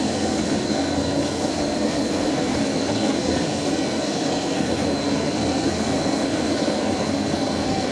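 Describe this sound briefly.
Boeing 737-200's JT8D turbofan engines running steadily at taxi power, a loud even roar.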